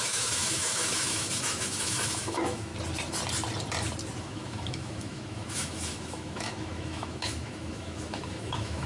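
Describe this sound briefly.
Pork frying in a pan with a light sizzle, a wooden spatula scraping and knocking against the pan.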